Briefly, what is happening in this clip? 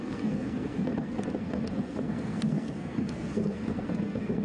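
Electric commuter train running at speed, heard from inside the front car: a steady rumble of wheels on rail, with scattered sharp clicks.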